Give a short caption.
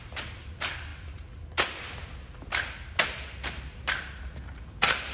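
A drill team marching and handling drill rifles.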